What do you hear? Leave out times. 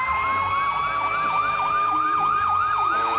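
Several fire-engine sirens sounding together.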